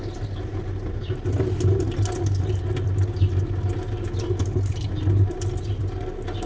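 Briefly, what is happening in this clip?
Kitchen tap running water into a nano-tape balloon held on its spout, filling and swelling it. The rush of water has a steady low hum beneath it and many small crackles.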